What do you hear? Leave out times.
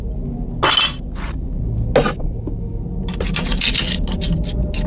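A screwdriver clinking and scraping against the metal of a small motorcycle engine's cylinder head: a few separate sharp clinks.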